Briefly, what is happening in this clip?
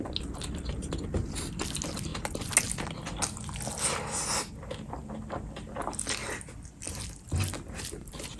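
Close-miked eating sounds of a man chewing rice in gravy eaten by hand: wet chewing, lip smacks and many irregular clicks.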